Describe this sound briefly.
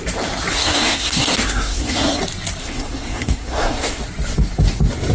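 Soft rustling and crinkling in a puppy pen.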